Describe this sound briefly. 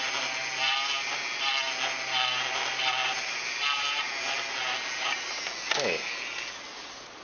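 Dremel 400 rotary tool running with a fine drill bit, cutting a window hole in a styrene model hull through a photo-etched template. Its steady high whine wavers in pitch as the bit is worked back and forth.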